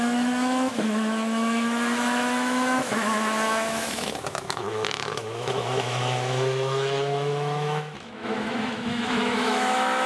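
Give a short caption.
Rally car engines at full throttle as the cars pass one after another on a wet tarmac stage. The engine note climbs in repeated steps, each rise cut off by a quick upshift, with a few brief falls in pitch as a driver lifts off for a corner. Three short breaks mark the cuts from one car to the next.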